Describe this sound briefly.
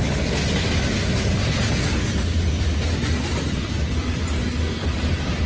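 Freight train cars (covered hoppers, a tank car and boxcars) rolling past at speed.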